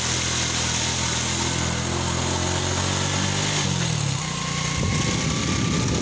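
Small motorbike engine running steadily, its pitch climbing as it picks up speed about three and a half seconds in, followed by a rough, irregular rushing noise that grows louder near the end.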